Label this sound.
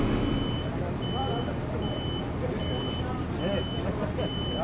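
truck engine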